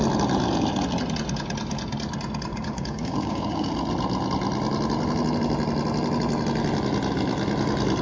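Simulated truck engine from an RC crawler's Sense ESS-Dual sound module, played through the truck's small onboard speaker. Its pitch rises and falls several times with the throttle as the crawler climbs, like an engine revving up and dropping back.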